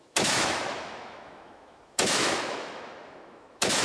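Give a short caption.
AR-15 rifle chambered in .223 Wylde, fired semi-automatically.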